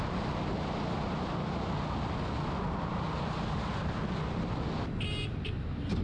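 Motorcycle riding at road speed: steady engine rumble with wind and road noise. About five seconds in the rumble falls away, and a brief high-pitched tone and a sharp click follow.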